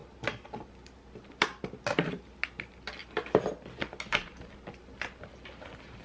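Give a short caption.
Irregular light clicks and clinks from handling a quilted leather handbag, its gold metal chain strap knocking and jingling as it is lifted onto the shoulder.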